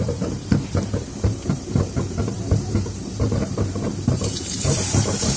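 Batter-coated chicken leg piece going into hot oil in a steel kadai on a low flame: soft knocks and handling noise, then a bright sizzling hiss that starts about three-quarters of the way in as the chicken meets the oil and carries on.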